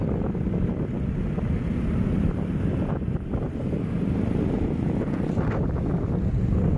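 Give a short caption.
Steady, loud wind noise on the microphone of a moving motorbike, over the running engines of the motor scooters around it.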